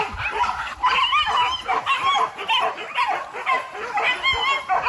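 Boar-hunting dogs yelping and baying in quick, high, wavering cries, one after another and overlapping, as they work a wild boar in the scrub.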